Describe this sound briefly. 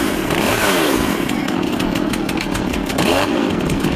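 Chainsaw running at high revs.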